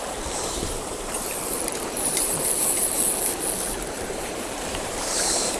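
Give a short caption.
A small, rocky river flowing over rocks and riffles in a steady rush.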